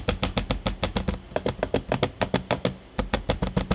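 HP Omen 17 laptop trackpad being clicked rapidly by a finger, about eight to ten sharp clicks a second with a short pause about three seconds in. The clicks sound less securely fastened to the chassis than the Omen 15's quiet trackpad, as the reviewer hears it.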